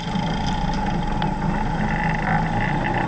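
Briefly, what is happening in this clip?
Off-road vehicle engine running steadily under way, with a constant whine.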